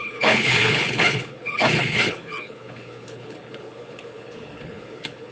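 JUKI industrial sewing machine stitching thick fabric in two short runs, then stopping. Its steady low hum continues, with a couple of sharp clicks as the fabric is handled.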